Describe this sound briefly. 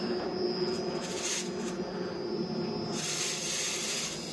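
Wide belt sander running with its feed conveyor moving.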